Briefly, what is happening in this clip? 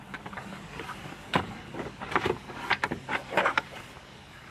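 Hands fitting a trunk trim panel back into a car: irregular knocks, clicks and rustles, some sharp, spread throughout.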